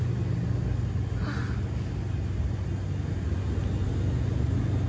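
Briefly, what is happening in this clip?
Steady low hum and rumble of a grocery store's refrigerated display cases and ventilation machinery.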